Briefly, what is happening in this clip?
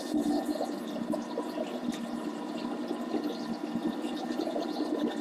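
Thermomix thermo cooker blending cheesecake batter at speed 5: a steady motor whine over the churning of the batter in the bowl.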